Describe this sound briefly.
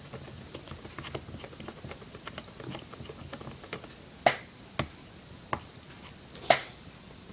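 A stick stirring a thick glue mixture in a small plastic cup: a run of small clicks and scrapes.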